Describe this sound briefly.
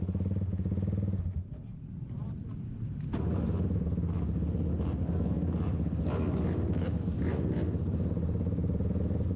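Open 500 outlaw dirt kart engines running hard.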